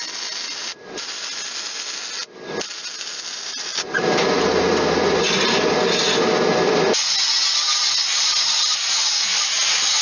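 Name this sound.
MIG welder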